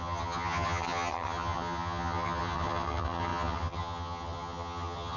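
Shallow river flowing steadily, with wind rumbling on the microphone and a few short splashes about a second in, as a hooked brown trout is brought in on a spoon lure.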